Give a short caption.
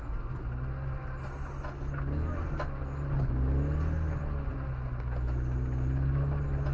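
Off-road vehicle's engine labouring through deep muddy forest ruts, its revs repeatedly rising and falling as the driver works the throttle, with scattered knocks as the vehicle bumps over the ruts.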